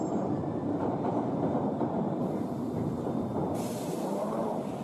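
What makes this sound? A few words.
subway train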